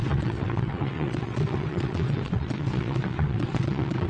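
Fireworks display: a dense, continuous run of sharp bangs and crackles from aerial shells bursting, several a second, over a steady low rumble.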